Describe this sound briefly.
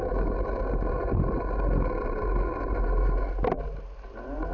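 Steady humming ride noise from a bicycle rolling along a paved street.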